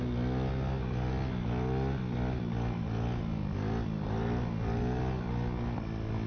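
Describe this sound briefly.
Moped engine running while being ridden, its note rising and falling over and over as it revs.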